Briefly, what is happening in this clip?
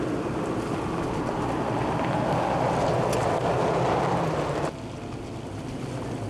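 Loud, even rush of a shallow mountain stream close to the microphone.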